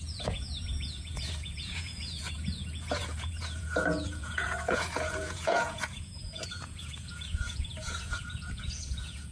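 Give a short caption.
Small birds chirping in repeated short, falling whistled notes over a steady high hiss.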